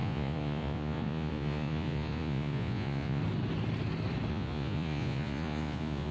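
Steady traffic of motorcycles and cars passing close by, with a continuous engine hum and wind buffeting the microphone.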